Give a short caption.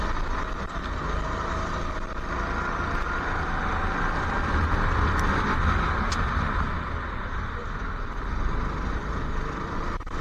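Go-kart engine heard from a camera mounted on the kart, its pitch rising and falling with the throttle through the laps' corners and straights. A heavy, steady low rumble of wind on the microphone lies under it throughout.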